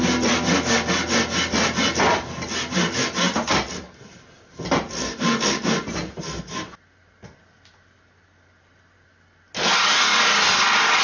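Japanese hand saw cutting through a pine 2x4, with quick, even strokes about four a second and a short lull midway; the sawing stops about six and a half seconds in. After a quiet pause an electric jigsaw starts and runs steadily near the end.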